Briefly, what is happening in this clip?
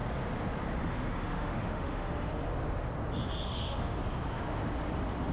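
Steady road-traffic noise from slow, dense city traffic: engines and tyres rumbling close by. Short high-pitched beeps cut in several times.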